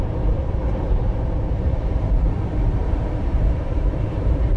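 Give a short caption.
Steady low rumble of a Manila MRT Line 3 train running along the line, heard from inside the carriage.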